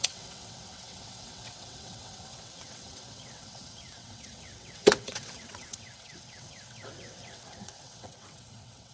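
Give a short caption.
Water poured onto a burning plastic Sharp alarm clock.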